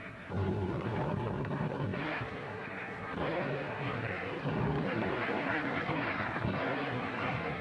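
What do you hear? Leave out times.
Aerial bombs exploding: a dense, continuous rumble of blasts.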